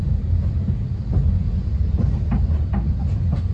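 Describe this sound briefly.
Ikawa Line passenger train running, heard from inside the carriage.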